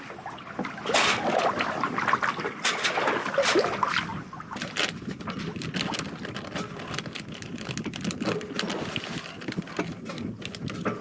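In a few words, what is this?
water splashing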